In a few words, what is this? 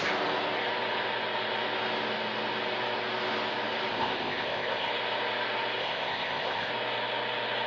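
CB radio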